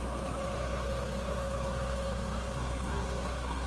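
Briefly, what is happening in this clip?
Petrol pressure washer with a 6.5 hp engine running steadily while spraying a high-pressure jet, a constant high whine over the engine's drone.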